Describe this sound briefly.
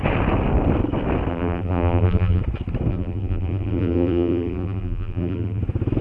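Single-cylinder enduro motorcycle engine heard from the rider's helmet, revving up and dropping back again and again as the throttle opens and closes, with knocks and rattles from riding over rough, stony ground.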